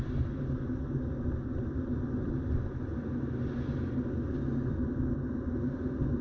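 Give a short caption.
A car being driven: a steady low engine and road rumble.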